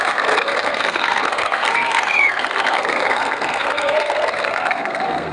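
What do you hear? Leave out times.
Rugby spectators shouting and clapping.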